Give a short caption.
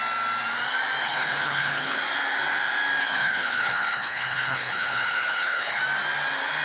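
Electric angle grinder with a sandpaper disc sanding a wooden door: a steady high whine over a dry sanding hiss. The pitch sags a little and recovers a few times as the disc is pressed into the wood and moved along the frame.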